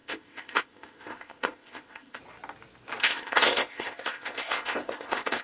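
Crinkling and clicking of a clear plastic packaging tray and bag being worked by hand to free an action figure. A few scattered clicks come first, then a louder, denser crackling from about three seconds in.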